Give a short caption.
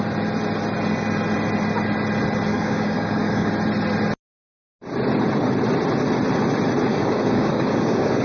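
Helicopter in flight heard from inside the cabin: a steady, loud drone of turbine engine and rotor with a strong low hum.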